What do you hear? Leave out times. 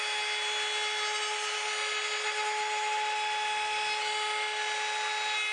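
High-pitched whine of an electric woodworking power tool running on pine boards, wavering slightly in pitch as the load changes.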